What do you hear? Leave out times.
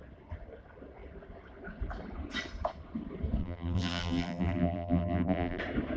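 Indian Railways electric locomotive and its passenger coaches approaching on the adjacent track.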